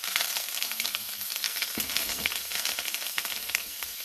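Steak searing in butter in a hot stainless-steel frying pan, with garlic and thyme: a steady sizzle pricked by constant small crackles and spits.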